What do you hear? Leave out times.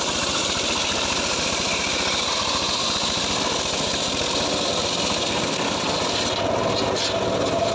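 Homemade circular sawmill running, its large blade ripping lengthwise through a log.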